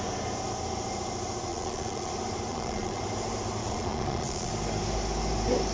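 Steady mechanical drone with an even stack of low tones, from an engine or motor running. It does not change except for a low rumble that grows in the last second or two.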